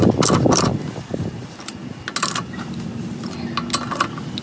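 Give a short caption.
Hand ratchet and socket working wheel lug nuts: irregular metallic clicks and clinks of the tool.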